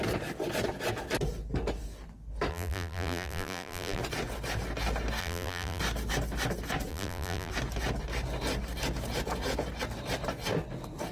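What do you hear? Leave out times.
A hand blade scraping along a wooden hiking stick in rapid repeated strokes, shaving off bark and wood.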